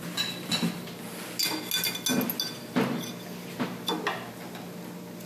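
A few light clinks and taps of a metal fork against a ceramic plate, some with a brief ring, in small clusters from about one and a half to four and a half seconds in.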